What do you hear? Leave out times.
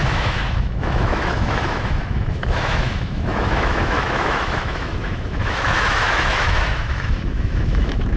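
Wind buffeting the camera microphone during a fast ski descent, a constant low rumble.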